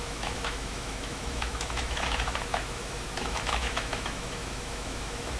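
Typing on a computer keyboard: about three short runs of keystrokes with pauses between, as text is entered into form fields.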